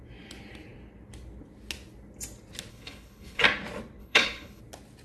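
Tarot cards being slid and set down on a tabletop: a brief soft slide, then a series of light clicks and taps, with two louder slaps of cards near the end.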